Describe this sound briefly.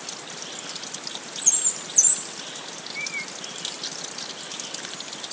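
Water trickling steadily over the rocks of a small backyard pond waterfall, with a few faint splashes from an indigo bunting bathing in the shallows.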